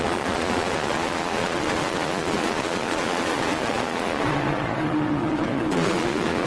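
Fireworks display: a dense, continuous barrage of crackling and popping from aerial shells and fountain effects. The high crackle thins out about two-thirds through, then a sharp new burst hits.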